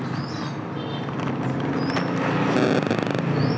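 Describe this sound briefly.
Scissors cutting and plastic packaging rustling over steady traffic noise.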